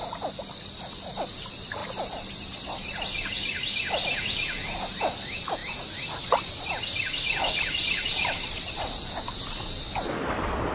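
Swamp ambience: a steady high-pitched insect drone with a stream of short, falling chirps from wildlife. Near the end the drone stops and a steady rushing noise takes over.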